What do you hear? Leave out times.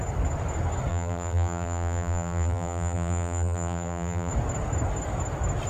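Insects chirping in a high, even, rapid pulse that keeps going without a break, over a low rumble.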